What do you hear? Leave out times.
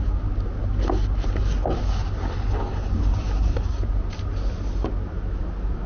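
Books being handled on a shelf.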